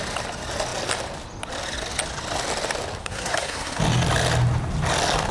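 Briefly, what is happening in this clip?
Hot Wheels RC Supercharged Shark toy car's electric motor whirring as it drives, its toothed wheels scraping over stone paving, surging and dropping in short spurts.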